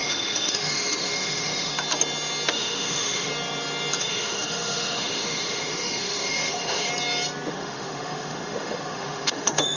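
Steel spacer collars clinking as they are lifted off a spindle moulder's shaft and set down on its metal table, a scattering of sharp clicks with a few close together near the end. Under them runs a steady electric machine hum.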